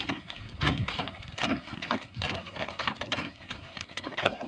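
Short-handled hoes chopping and slapping into wet clay-and-straw mud, irregular squelching strokes about one or two a second, as straw is mixed into the mud to make plaster.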